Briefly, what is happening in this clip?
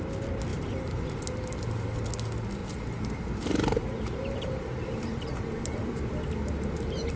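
Small seed-eating birds, mostly European greenfinches, pecking and husking seeds on the ground: scattered small clicks and taps, over a steady low background rumble.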